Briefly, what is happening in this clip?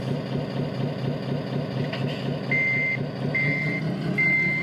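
Servonaut sound module in an RC Scania R620 tractor unit playing its diesel truck engine sound through the model's speaker, the engine note rising and falling as the truck drives.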